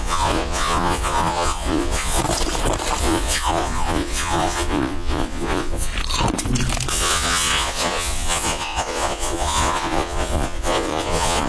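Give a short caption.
Freezer frost being bitten and chewed close to a lapel microphone: a dense, unbroken run of crisp crunches.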